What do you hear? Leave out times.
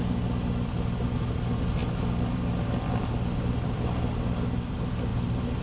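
Light single-engine airplane's engine and propeller running steadily at low taxi power, heard from inside the cockpit as an even, low hum.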